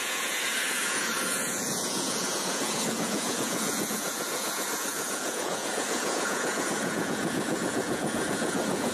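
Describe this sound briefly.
Small helicopter running on the ground with rotors turning: a steady engine hiss and whine.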